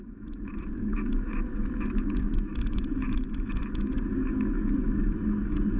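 Steady wind and road rumble from riding a bicycle, picked up by a handlebar-mounted camera, with frequent irregular rattling clicks as the bike rolls over the rough road surface.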